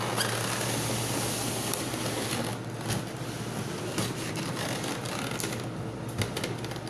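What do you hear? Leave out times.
Printer packaging being handled and unpacked: irregular rustling and crinkling with scattered clicks and knocks, over a steady low hum.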